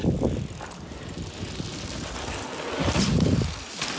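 Carbon-fibre enduro mountain bike rolling along a dirt jump trail, its tyres on the dirt growing loudest about three seconds in as it passes close by.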